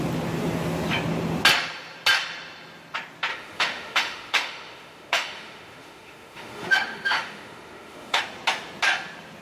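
About a dozen hammer blows, irregularly spaced, driving a curved steel band down into a circular welding fixture; some strikes carry a short metallic ring. A steady shop noise runs until it cuts off just before the first blow.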